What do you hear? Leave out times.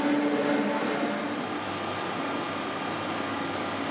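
Rhaetian Railway electric locomotive moving slowly past.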